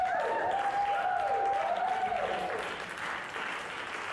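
Audience applauding in a hall, with a wavering tone rising and falling over the clapping in the first three seconds.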